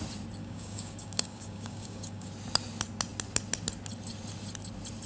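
A spoon stirring an oil and pomegranate-molasses dressing in a small glass bowl, clicking against the glass. The clicks come in quick, irregular ticks, a few at first, then many from about two and a half seconds in.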